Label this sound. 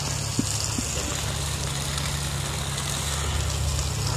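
car engine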